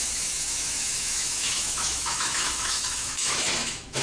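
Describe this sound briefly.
Aerosol can of silver spray paint spraying onto a metal tray.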